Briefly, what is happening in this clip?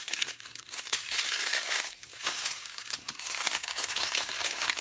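Plastic packaging crinkling steadily as it is handled, a dense run of rustles and crackles.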